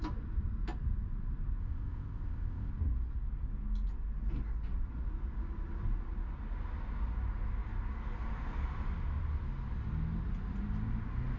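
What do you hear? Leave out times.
Škoda 39T low-floor tram running, heard from on board: a steady low rumble of the running gear on the rails.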